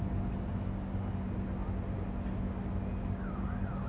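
Steady low engine drone with a constant hum. About three seconds in, a warbling siren starts, its pitch rising and falling over and over.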